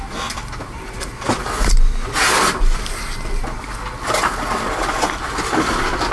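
Trading cards being handled at a table: a soft thump about two seconds in, a short rustling slide just after, then scattered light taps and clicks.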